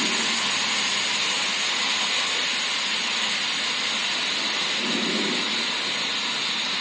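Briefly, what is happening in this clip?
Single-post car washing lift running, its drive giving a steady whirring hiss while the platform moves; the sound fades slowly.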